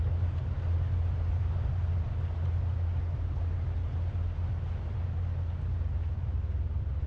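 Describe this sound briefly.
Pontoon boat under way: its motor runs at a steady low drone, with the steady rush of wind and water over it.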